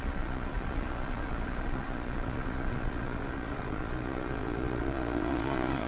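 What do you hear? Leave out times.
Steady engine and road noise inside a moving car, picked up by its dash cam microphone.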